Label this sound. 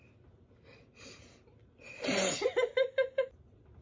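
laughter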